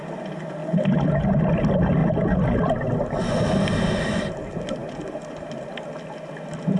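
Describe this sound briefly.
Scuba diver breathing through a regulator underwater.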